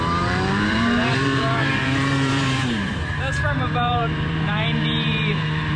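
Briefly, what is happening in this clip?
2005 two-stroke snowmobile engine running under way, its revs rising and falling again and again as the throttle is worked.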